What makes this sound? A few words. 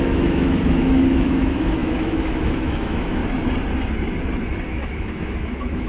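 diesel locomotive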